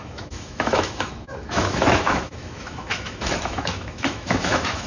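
Food containers and bagged produce being packed into a foil-lined insulated tote bag: irregular crinkling and rustling of the lining and plastic, with a few light knocks of containers set down.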